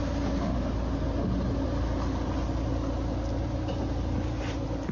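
Tank 300 SUV's engine running steadily under load as it crawls up a steep mud slope. A single sharp click about five seconds in.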